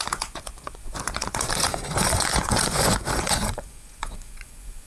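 Plastic snack bag crinkling as it is handled and reached into, a dense crackle that dies away about three and a half seconds in, leaving a few faint crackles.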